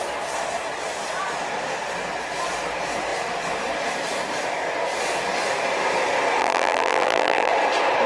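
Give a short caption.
Running noise of a moving passenger train heard from inside the carriage: a steady rushing rumble of wheels on the track.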